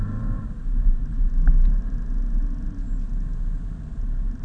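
Mercedes-Benz C-Class coupe engine and road rumble heard from inside the cabin while driving at a steady pace.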